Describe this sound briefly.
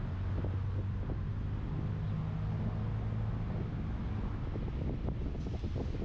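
Car driving along.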